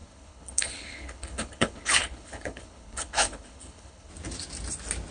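Scissors cutting paper: a few faint, irregular snips.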